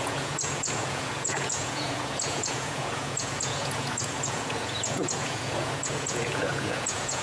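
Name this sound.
chirping animal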